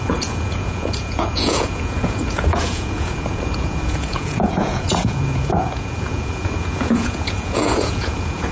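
Close-miked eating sounds of a woman eating spicy braised carp: scattered wet mouth smacks and clicks as she bites and chews the fish, a few to a second at most, with a faint steady high tone behind.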